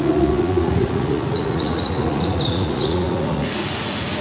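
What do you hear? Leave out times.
Keihan electric train accelerating: the traction motor whine rises steadily in pitch over the rumble of wheels on rail, with a few brief high squeals.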